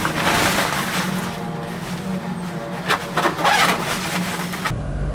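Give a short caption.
Rustling of a nylon padded jacket as it is pulled on and fastened.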